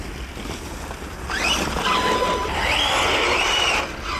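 Large electric 1/5-scale RC monster truck driving on concrete: tyre hiss with a rising and falling whine, louder from about one and a half seconds in until near the end, over a low wind rumble.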